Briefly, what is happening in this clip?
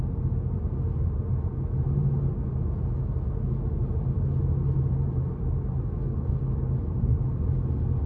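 Stock Ford Mustang GT's 5.0 V8 running through its factory exhaust with a steady low rumble as the car drives, with road noise.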